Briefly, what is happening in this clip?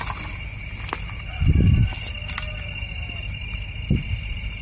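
Night insect chorus: several steady shrill trills at different pitches, one of them pulsing rapidly. A few dull low thumps, louder than the chorus, come and go.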